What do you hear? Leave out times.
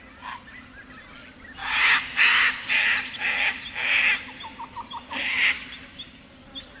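Galahs calling.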